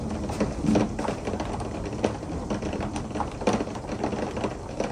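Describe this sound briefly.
Rain pattering on a window pane.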